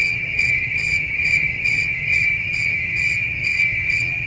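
A cricket chirping in an even rhythm, about two and a half chirps a second, all at one pitch, with a faint low hum underneath.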